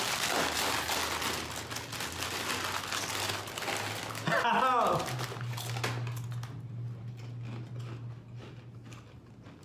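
Chip bags crinkling and rustling loudly as they are tugged and torn open. The crinkling thins out after about four seconds, leaving only faint scattered crackles.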